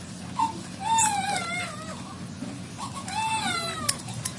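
A cat meowing: two drawn-out meows that rise and fall in pitch, about two seconds apart, with faint clicks of a utility knife shaving popsicle-stick wood.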